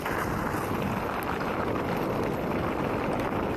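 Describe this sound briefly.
Mountain bike descending a dirt and gravel trail.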